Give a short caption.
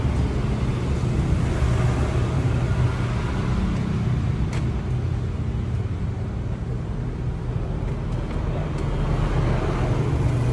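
Canon imageRUNNER ADVANCE colour copier running while it prints, a steady mechanical hum and whir with low drone, swelling slightly in places.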